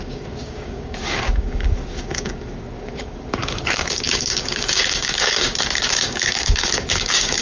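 Foil wrapper of a Bowman baseball card pack crinkling and being torn open by hand, starting about three and a half seconds in after a quiet stretch.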